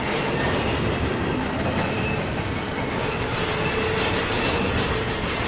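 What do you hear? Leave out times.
Double-stack intermodal container well cars rolling past at close range: a steady, loud rumble of steel wheels on rail.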